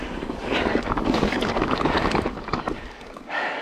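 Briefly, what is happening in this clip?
Electric mountain bike rolling fast down a gravel and dirt forest track: knobbly tyres crunching and crackling over loose stones, with wind buffeting the microphone.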